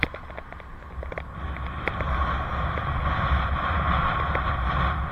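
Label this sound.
wind noise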